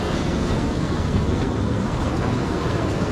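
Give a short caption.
Surf washing in and out around jetty rocks, with wind buffeting the microphone.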